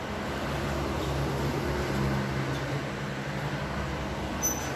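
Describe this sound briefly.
Steady rumble of road traffic passing on the street.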